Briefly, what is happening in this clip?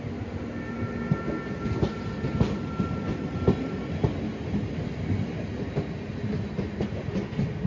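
NS Sprinter SGM (SGMM) electric multiple unit rolling past close by, a steady rumble with its wheels clicking irregularly over rail joints and points.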